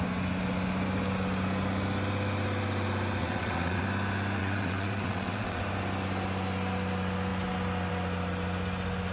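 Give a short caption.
Huber-Warco motor grader's diesel engine running steadily under load as the blade cuts dirt.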